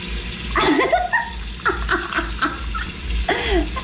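A person laughing in several short bursts over a low steady rumble.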